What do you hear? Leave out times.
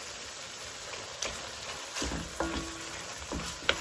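Chicken thighs frying in hot olive oil in a pan: a steady sizzle.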